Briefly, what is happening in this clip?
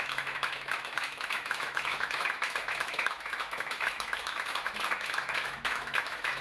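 An audience applauding.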